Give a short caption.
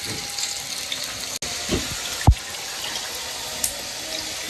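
Breaded chicken fillets deep-frying in hot oil in an aluminium karahi: a steady sizzle with small crackles and pops, the chicken now fully cooked and being lifted out. Now and then sharp clicks of the metal tongs against the pan, one much louder.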